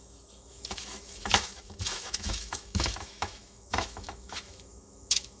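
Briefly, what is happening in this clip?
Hands pressing and spreading crumbly semolina dough over a parchment-lined baking tray.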